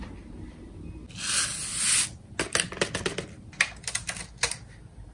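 A short rustle of a stick packet being handled, then about a second later a run of light, irregular clicks and taps as the packet is shaken out into a ceramic tumbler.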